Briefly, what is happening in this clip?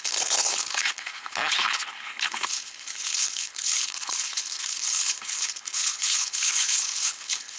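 Clear plastic packaging crinkling and rustling as it is handled and pulled open.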